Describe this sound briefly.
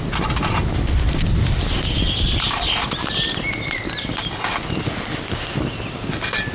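Small twig fire crackling and snapping in a folding steel stove as sticks are fed in, with sharp clicks throughout. Songbirds chirp and sing over it.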